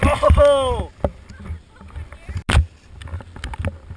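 Snowboard crash into powder: a loud impact of board and body hitting the snow, and the rider lets out a short yell that falls in pitch. Then mostly quiet rustling, broken by one sharp knock near the middle.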